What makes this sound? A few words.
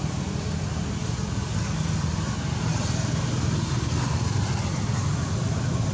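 traffic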